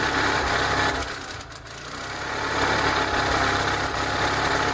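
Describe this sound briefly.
Air-cooled Onan 6 kW generator set running with a steady engine hum.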